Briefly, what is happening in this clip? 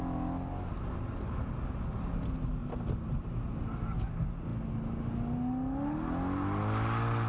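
A 2011 BMW M3's 4.0-litre V8 revving up and down under hard cornering.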